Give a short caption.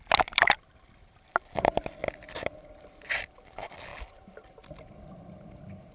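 Sea water slapping and splashing against the camera's housing at the surface.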